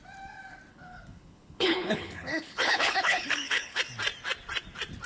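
A man laughing, a run of quick laughs starting suddenly about two seconds in and lasting a couple of seconds.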